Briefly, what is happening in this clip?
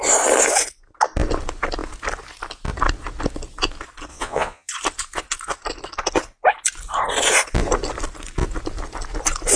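Close-miked mouth sounds of eating spicy dumplings and pickled slices.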